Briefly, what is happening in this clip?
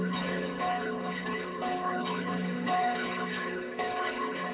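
Full peal of a village church tower's bells: all the bells ring together, their strokes overlapping continuously over a steady low hum.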